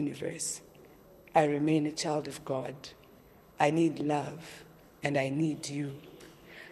African Collection, National Gallery, Harare, Zimbabwe - Blackheat sings in the African Collection...
Nancy Mukondyo aka Blackheat DeShanti recites a poem in the African Collection of the National Gallery of Zimbabwe Harare. She walks and dances around the display while reciting…
Blackheat DeShanti is a Harare performance poet often also presenting her work with her band.
16 October 2012